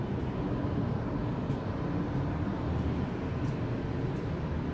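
Steady rumble of a navy ship's ventilation and machinery in a steel passageway, with footsteps about every two-thirds of a second.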